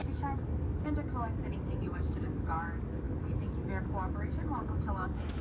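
A loud low rumble with people's voices over it, both starting abruptly just after the start.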